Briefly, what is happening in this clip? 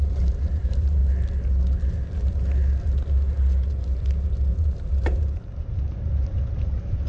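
Steady low rumble of wind buffeting the microphone.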